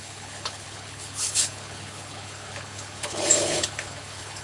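Steady low hum with a few faint clicks, and a brief rustle and knock about three seconds in as a hand takes hold of the corded electric drill that drives the homemade belt grinder.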